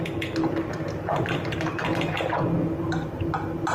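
Metal spoon beating raw egg with chopped vegetables and cornflour in a ceramic bowl, clicking and tapping against the bowl in quick irregular strokes, with a few louder knocks.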